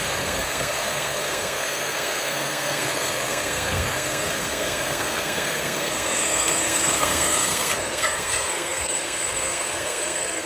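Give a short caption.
Blue Rock Z1 core drill with an 8-inch coring bit running wet and cutting through concrete: a steady grinding with a high motor whine on top.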